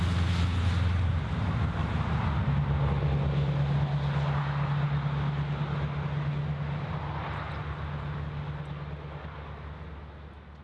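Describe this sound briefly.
Scania R500 truck's V8 diesel on straight pipes, pulling a trailer past.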